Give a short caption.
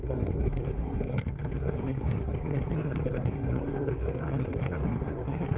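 Large urethane skateboard wheels rolling over rough pavement, a loud steady rumble picked up by a camera mounted on the board itself.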